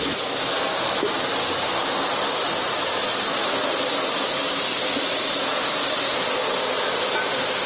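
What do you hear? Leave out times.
Loud, steady hiss of compressed air blasting inside a pan-treatment booth working on aluminium frying pans.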